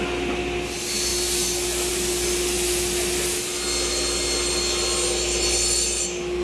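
Sliding table saw cutting through a cabinet panel: a loud, steady hiss of the blade in the board, starting about a second in and stopping near the end, over a constant machine hum.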